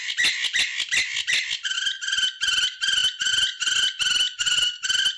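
Domestic canary singing: a fast run of repeated short notes, changing about one and a half seconds in to a slower repeated phrase of about three notes a second.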